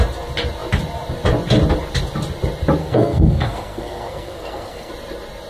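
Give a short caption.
A cat scrambling and pouncing in an empty bathtub.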